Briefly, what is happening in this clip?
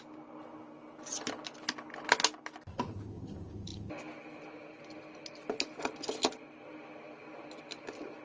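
Small plastic clicks and taps of hands handling a RC boat's battery lead and its red T-plug connector as it is plugged into a B6 balance charger.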